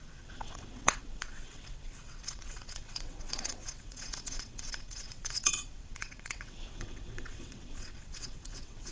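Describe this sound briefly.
Small Phillips screwdriver turning screws out of a brass lock cylinder.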